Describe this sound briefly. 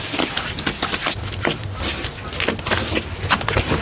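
Bare hands slapping, spreading and rubbing wet mud to plaster a floor.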